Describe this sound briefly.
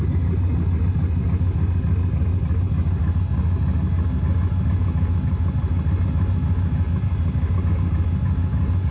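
Ford Mustang's V8 idling loud and steady.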